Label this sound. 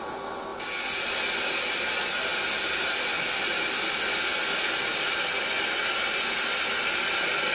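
video playback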